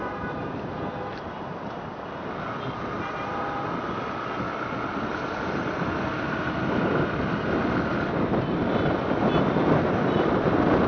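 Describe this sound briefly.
Riding a Bajaj Pulsar NS160, a single-cylinder four-stroke motorcycle, in traffic.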